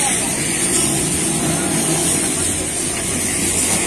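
A motor hums steadily, with a constant high hiss over it and voices talking in the background.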